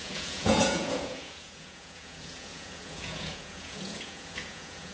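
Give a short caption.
Tap water running into a sink while a freshly scaled milkfish is rinsed, with small knocks of handling.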